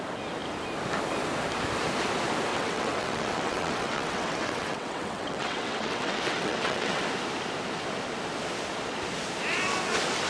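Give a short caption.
Steady rushing noise of wind and surf, with the wind buffeting the microphone.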